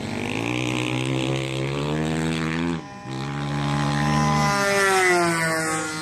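Single-cylinder two-stroke DLE-20 gas engine of a GP Big Stick 60 RC plane running in flight. The sound dips briefly about two and a half seconds in, then its pitch slides down around four and a half seconds in.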